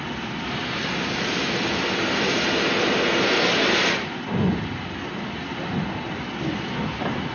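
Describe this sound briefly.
Steam locomotive starting away.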